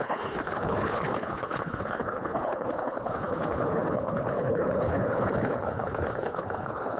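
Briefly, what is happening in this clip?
Skateboard wheels rolling fast over stone paving slabs: a dense, rapid rattle of clicks, with a few sharper knocks of the board now and then.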